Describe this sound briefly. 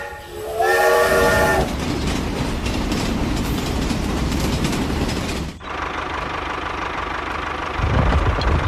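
Engine sounds cut in and out with the edits.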